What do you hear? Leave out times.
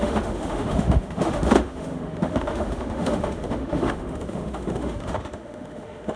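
Mountain coaster sled running down its tubular steel rail: a steady rolling rumble of the wheels with frequent clacks and knocks.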